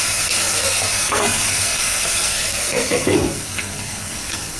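Shallots and coconut pieces frying in coconut oil in a kadai, a steady sizzle. A knock about a second in, then clinks about three seconds in as a glass lid goes onto the pan, after which the sizzle is quieter under the lid.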